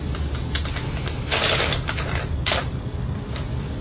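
Small plastic toy pieces clicking and rattling as a toddler handles them: a few sharp clicks and two short rattling scrapes.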